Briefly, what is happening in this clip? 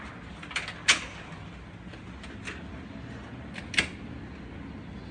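A glass-paned door being opened and passed through: a handful of sharp, irregular clicks and knocks from its handle and latch.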